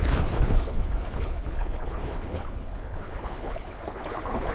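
Wind buffeting the microphone with a steady low rumble, over small waves lapping and splashing at the water's edge.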